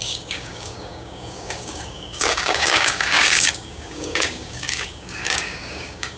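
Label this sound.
stone handling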